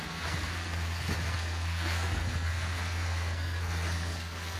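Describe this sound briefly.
A moving boat's motor droning steadily low, with water rushing and splashing along the hull and wind buffeting the microphone.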